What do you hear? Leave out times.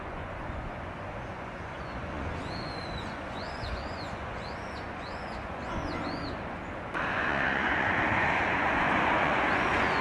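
Outdoor ambience: a small bird gives a run of short, high, arched chirps over a steady hiss of background noise.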